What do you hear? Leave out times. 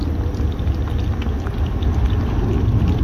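Several kittens lapping milk from a shallow dish: a quick, irregular patter of soft wet clicks, over a low steady rumble.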